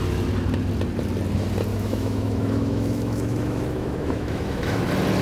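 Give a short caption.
Several race car engines accelerating past one after another, each one's pitch climbing in repeated sweeps as it pulls away, over a steady low engine rumble.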